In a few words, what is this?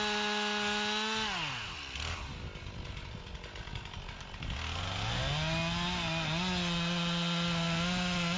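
chainsaw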